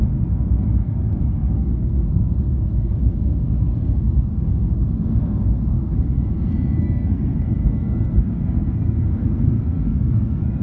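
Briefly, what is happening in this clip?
Boeing 737-800's CFM56 jet engines heard from inside the passenger cabin: a loud, steady low rumble with a thin high whine.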